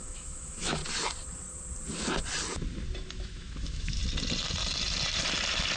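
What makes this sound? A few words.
frying pan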